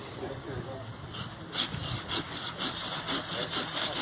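Curved hand pruning saw cutting through a thin branch of a young tree. Quick, even strokes, about five a second, start about one and a half seconds in.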